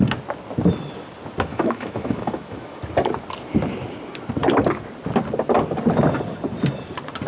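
Footsteps on wooden dock boards: a run of irregular knocks and thumps, a few a second.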